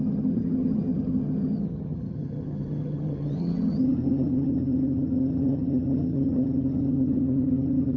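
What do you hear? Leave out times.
Model aeroplane's motor and propeller running in flight, heard close behind the propeller with air rushing past.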